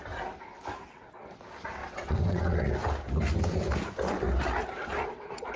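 Great Danes play-growling while wrestling mouth to mouth in a game of bitey face; the growling starts about two seconds in and runs rough and low for a few seconds.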